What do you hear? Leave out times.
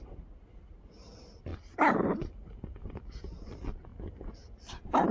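Shih Tzu puppy barking in play at a finger.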